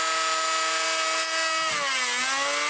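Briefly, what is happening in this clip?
Electric router with a bearing-guided bit spinning up and running at a steady high pitch as it cuts along the edge of a wooden guitar neck.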